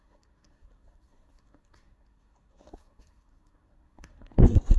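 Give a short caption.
Tarot cards being dealt one by one onto a table: faint soft taps and slides of the cards.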